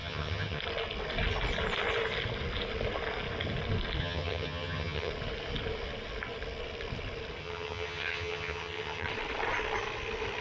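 Gravel bike (Lauf Anywhere) rolling fast over a dirt and gravel road: the tyres crunch and crackle continuously with scattered small clicks and rattles, over a low wind rumble and a faint steady hum.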